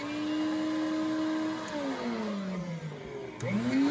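Nilfisk Advance Carpetwin commercial upright vacuum's motor running at speed, then switched off and winding down with a falling whine. Near the end it is switched on again, rising quickly back up to speed before dropping off once more. This is a test start after the power cord was replaced, and the new cord is working.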